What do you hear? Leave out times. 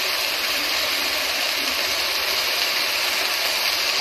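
Browned onions and a freshly added paste sizzling in hot oil in a steel kadai, with a metal spatula scraping and clicking against the pan as they are stirred.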